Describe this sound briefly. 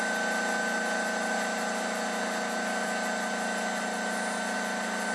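Offshore crane's engine and hydraulic power unit running steadily, heard from inside the operator's cab: a low hum under a constant high whine.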